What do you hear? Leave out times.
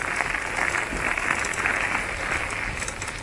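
Bicycle tyres crunching steadily over a sandy gravel track, with a low rumble of wind on the microphone.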